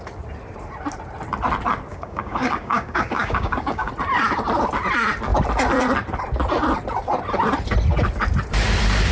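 A flock of Indian Runner ducks quacking. The calls start about a second in and crowd together through the middle. A steady hiss and low rumble come in near the end.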